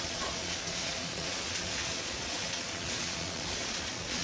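Grated carrot and onion frying in oil and ghee in a metal kadai: a soft, steady sizzle while being stirred, with a few light clicks against the pan.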